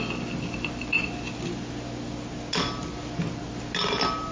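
Chocolate sandwich cookies dropped one at a time into a glass blender jar: a few separate clinks and knocks, the loudest about two and a half seconds in, then a quick cluster of them near the end.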